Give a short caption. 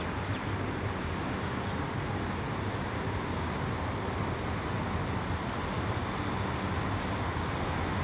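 Steady traffic noise from electric trams and cars running along a busy city road.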